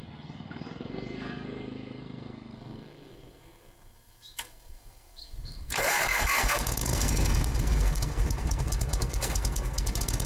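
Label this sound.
motorcycle engine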